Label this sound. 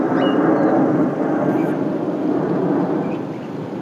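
car engine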